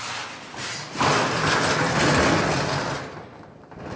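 Corrugated metal roll-up door of a storage unit being pulled down by its rope handle, running louder from about a second in and fading out near the end.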